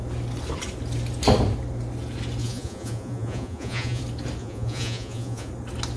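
A lemon squeezed by hand over raw chicken pieces in a plastic bowl: faint squelches and juice dripping onto the meat, with one sharp knock about a second in, over a steady low hum.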